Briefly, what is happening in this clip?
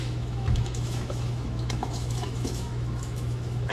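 Scattered light clicks, knocks and rustles of snack packets and wrapped candies being handled and set down on a table, over a steady low hum.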